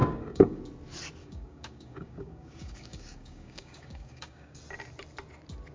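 Wheel and tyre knocking twice onto the hub as it is hung in place, then small metallic clicks and scrapes as the lug bolts are threaded in by hand.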